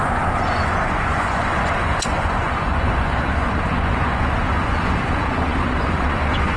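Steady outdoor background noise: a low rumble under an even hiss, with one sharp click about one and a half seconds in.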